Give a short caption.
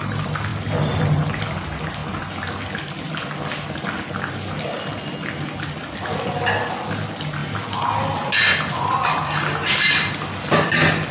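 Thick spinach saag simmering in a steel kadhai, bubbles popping in small scattered pops over a low steady hum.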